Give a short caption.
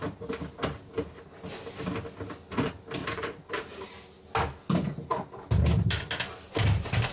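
A screwdriver backing screws out of the plastic housing of a CNY E960 embroidery machine, with a run of clicks, knocks and plastic rattles as the housing is handled and pulled apart.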